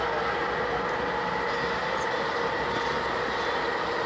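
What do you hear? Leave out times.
CSX freight train's diesel locomotives running as the train rolls slowly past, a steady engine rumble with a steady whine held over it.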